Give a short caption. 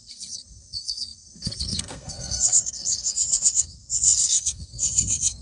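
Common myna nestlings begging: rapid, high-pitched squeaky calls repeated in quick runs, the chicks calling to be fed. Low rustling and a few knocks of movement in the wooden nest box sit underneath.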